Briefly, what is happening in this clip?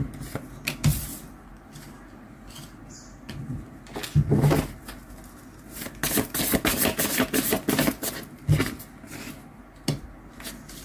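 A deck of tarot cards being shuffled by hand, in three bursts of rapid flicking and rustling.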